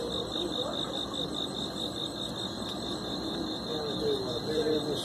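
Insects chirping in a steady, even pulse, about four chirps a second.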